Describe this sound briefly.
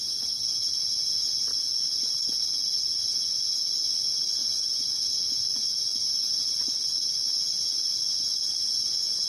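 Night-time chorus of crickets and other insects: a constant, shrill, high-pitched drone with several pitches layered together, never letting up.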